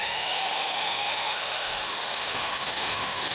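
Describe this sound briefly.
Power drill driving screws into aluminium chequer plate, in three runs.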